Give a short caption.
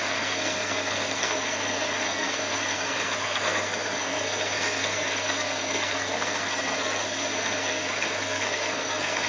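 Milling machine running steadily with a long, slender cutter boring into a solid aluminium block, a constant motor hum and whine with the cutting noise.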